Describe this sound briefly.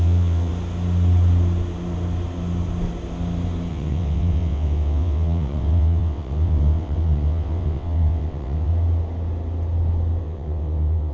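Diesel multiple unit's engine idling.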